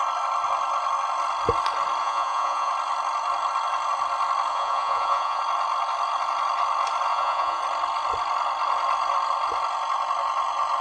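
WIXO air compressor running with a steady hum as it refills its tank, having switched on after the tank pressure fell to 6 atmospheres. A few faint knocks sound over it.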